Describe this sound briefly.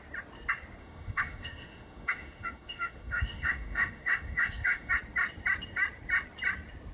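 Zebrawood turkey pot call with a bronze glass/aluminum striking surface, played with a striker to imitate a hen turkey: a few scattered single notes.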